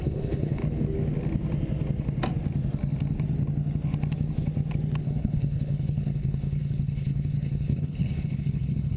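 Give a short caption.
Aprilia Tuono V4 motorcycle's V4 engine running steadily at low revs as the bike rolls slowly, recorded from a handlebar camera.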